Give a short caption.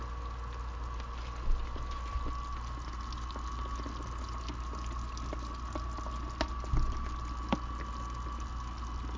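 Live rusty crayfish crawling over one another in a plastic tote, a scatter of small wet clicks and scratches of shell on shell and on plastic.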